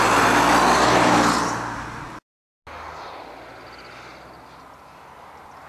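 2014 MINI Hatch driving past close by, its engine and tyre noise swelling to a peak about half a second in and then fading. After a sudden half-second gap of silence, a quieter, steady engine sound of MINIs driving by further off.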